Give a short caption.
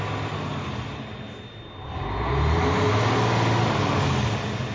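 Mercedes-Benz Axor truck's diesel engine being revved.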